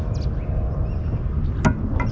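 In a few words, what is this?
outdoor ambience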